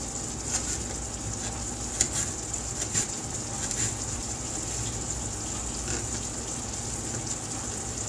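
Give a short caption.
Chopped food frying in a pan on an electric coil stove: a faint steady sizzle with scattered crackles and pops.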